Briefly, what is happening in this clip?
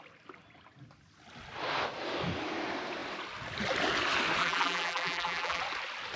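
A small river boat's engine running briefly and fading out.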